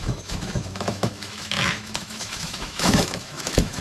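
Cardboard box being opened and its contents handled: irregular rustling and crinkling of cardboard and wrapping, with a couple of sharp knocks in the second half.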